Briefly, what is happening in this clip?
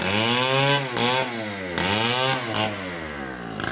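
Stihl chainsaw sawing a palm log.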